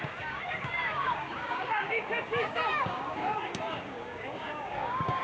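Young football players shouting and calling to each other, several high children's voices overlapping. A few short thuds of the ball being kicked come through between the calls.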